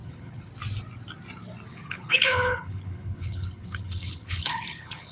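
Indian ringneck parakeet giving one short pitched call, cat-like, about two seconds in, with a few faint clicks around it.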